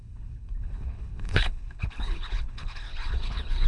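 Wind rumbling on the camera microphone, with a sharp click about one and a half seconds in and scratchy rustling handling noise growing louder through the second half as the camera is moved.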